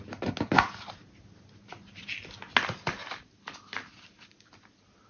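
Cardboard Zippo lighter box opened by hand and the lighter lifted out: short bouts of scraping, rustling and light taps. The loudest come about half a second in and near two and a half seconds in.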